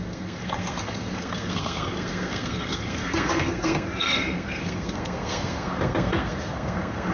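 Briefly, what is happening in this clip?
Metal cookware clattering.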